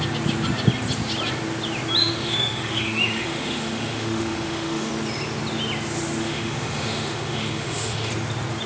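Birds calling with a few short whistled chirps, mostly between one and a half and three seconds in, over a faint steady low hum.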